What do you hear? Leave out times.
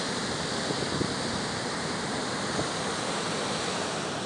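Stormy sea surf breaking and washing up a sandy beach, a steady rushing noise, with gusts of wind buffeting the microphone.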